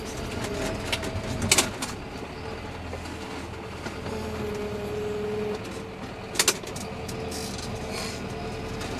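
John Deere tractor engine running steadily while it pushes a front-mounted snow plough through fresh snow. Two sharp knocks, about one and a half and six and a half seconds in.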